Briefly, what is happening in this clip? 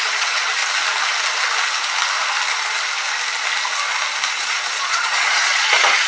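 Salmon pieces frying in a pan with a steady sizzle.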